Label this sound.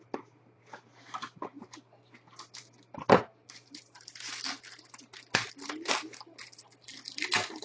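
foil wrapper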